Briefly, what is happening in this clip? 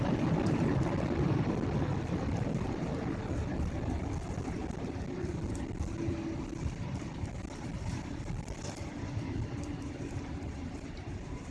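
Airliner cabin during landing.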